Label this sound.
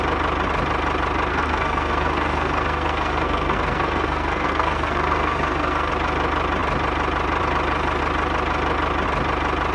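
tractor engine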